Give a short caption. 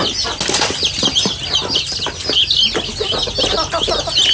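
A mixed flock of ducklings, ducks and chickens crowding in to feed on scattered grain and bran: many fast clicks and scratches of bills pecking and dabbling in the dry feed, with peeping, clucking and wings flapping.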